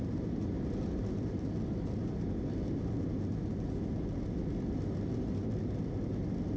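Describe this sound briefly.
Steady low rumble inside the cabin of an Airbus A321 from its jet engines and wheels as it rolls along the runway after touchdown.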